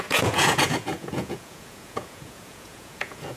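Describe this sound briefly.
Hands handling a clear plastic die-cast display case.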